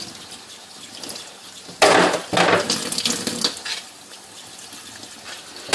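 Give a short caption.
Kitchen tap running into a stainless steel sink while raw cuttlefish are rinsed and cleaned under the stream.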